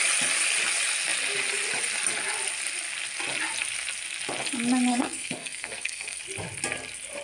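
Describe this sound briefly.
Curry leaves sizzling and spattering in hot coconut oil in a frying pan, the sizzle fading steadily as the leaves crisp.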